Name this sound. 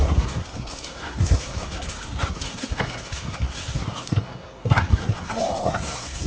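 horse hooves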